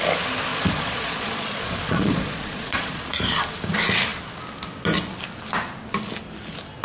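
Hot water poured into rava upma in a stainless steel kadai, hissing for about two seconds, then a steel ladle stirring and scraping the thick semolina mixture, with several sharp clinks of the ladle against the pan.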